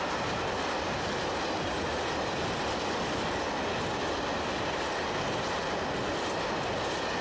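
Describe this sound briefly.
EMD Class 66 diesel-electric locomotive.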